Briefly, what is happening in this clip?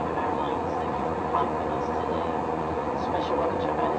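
Steady jet engine and airflow noise inside the cabin of an Airbus A319 climbing after takeoff, with a constant hum.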